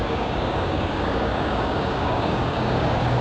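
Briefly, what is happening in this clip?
Street traffic heard from a moving bicycle: a steady rush of road noise.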